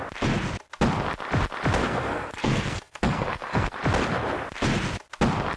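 Rapid series of artillery and explosion booms, about two a second, each dropping in pitch as it rumbles out.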